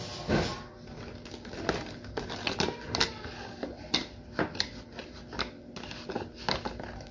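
Plastic hand trowel scraping and scooping potting mix in a plastic flower pot: irregular crunchy scrapes with light clicks, several a second.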